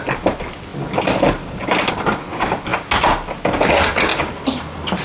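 A string of irregular clicks and knocks from household handling, loudest and most clustered about two and a half to three and a half seconds in.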